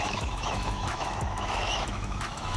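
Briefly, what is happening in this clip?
1/14-scale electric RC buggy driving on packed dirt: its motor whines up and down in repeated swells as the throttle is worked, with small clicks and knocks from the buggy on the dirt.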